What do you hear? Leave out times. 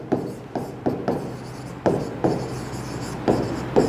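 A pen tapping and scratching on the glass of an interactive display as a word is handwritten.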